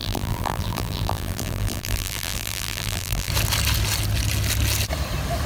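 A wooden pestle pounding in a clay mortar, sharp knocks about three times a second. About one and a half seconds in it cuts to a steady rustling and squishing of plastic-gloved hands kneading meat in a bowl, which stops suddenly about four and a half seconds in.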